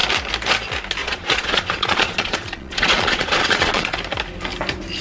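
Granola clusters poured from a plastic bag, rattling and clicking into a small plastic blender cup, with the bag rustling in stretches.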